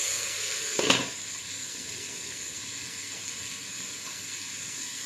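Ground beef with onion and garlic sizzling as it browns in oil in a lidded pot, with one short knock about a second in. The sizzle is louder in the first second or so, then settles to a steady, quieter hiss.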